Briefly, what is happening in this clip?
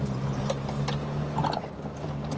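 Triumph Toledo's 1300 four-cylinder engine running steadily under way, heard from inside the cabin over road noise, with small rattles and clicks.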